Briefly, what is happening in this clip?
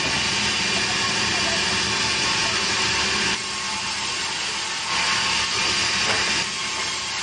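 Sawmill band saw running and cutting through a very hard berangan (chestnut) log, a steady machine noise with a constant tone.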